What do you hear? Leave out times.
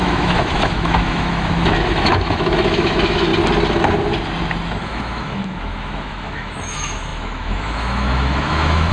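Diesel engine of a Crane Carrier Heil rear-loader garbage truck idling and creeping.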